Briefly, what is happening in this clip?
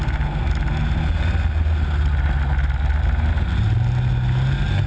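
Snowmobile engine running steadily under way, heard from on board the machine.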